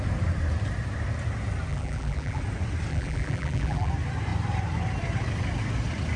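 Street traffic: car and motorbike engines running in slow, jammed traffic, a steady low rumble.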